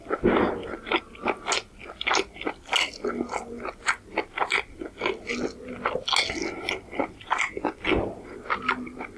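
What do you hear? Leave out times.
Close-miked chewing of rice and chicken curry eaten by hand.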